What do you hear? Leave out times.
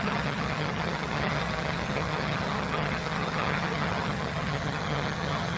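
Steady roar of the Düden waterfall, about 33 m high, falling off a sea cliff into the sea, with no let-up.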